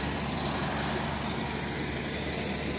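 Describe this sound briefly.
Komatsu D85A-18 crawler bulldozer's diesel engine running steadily while the dozer works soil, a loud, deep, even engine note with no breaks.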